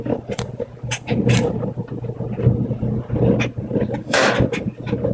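Brastemp front-loading washing machine tumbling a load of wet bedding. A low steady hum runs under irregular sharp knocks and slaps as the load turns in the drum, the loudest about four and a half seconds in.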